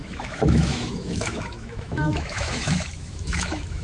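Water lapping and splashing around a small rowing boat moving across shallow spring water, with a short thump about half a second in.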